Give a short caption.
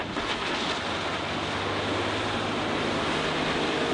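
Mercruiser 4.3-litre V6 stern drive of a Bayliner 192 motorboat running at speed, with hull and water noise.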